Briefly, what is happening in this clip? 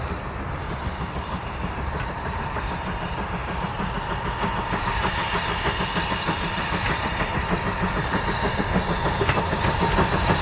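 Ivatt Class 2MT 2-6-0 steam locomotive working a goods train towards the listener, with a steady rumble and exhaust beats.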